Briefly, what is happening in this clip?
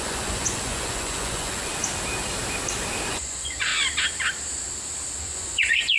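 Birds chirping.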